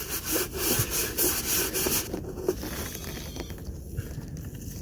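Rag rubbing back and forth over a plastic hydraulic fluid reservoir, wiping it clean in repeated strokes. The rubbing stops a little over two seconds in, and a single sharp click follows.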